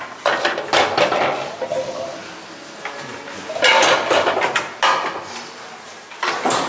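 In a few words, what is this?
balance scale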